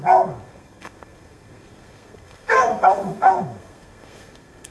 Maintenon, France - Dog barking
Again and again, the dog is barking everytime somebody passes here !